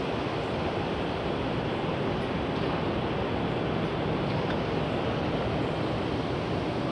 Milan, Italy - Milan Central Station
Noisy Station - distorted. Stereo mic sony walkman